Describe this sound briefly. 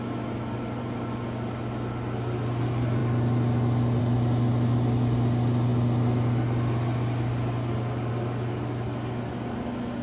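Penn Zephyr ceiling exhaust fan running smoothly with a steady low hum.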